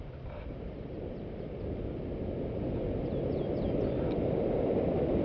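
Wind rushing over the microphone in flight under a tandem paraglider, growing steadily louder: the rush of air from the glider's own forward speed, about 30–40 km/h.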